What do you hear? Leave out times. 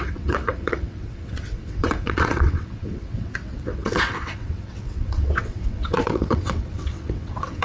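Toy plastic pizza slices, pan and server being handled.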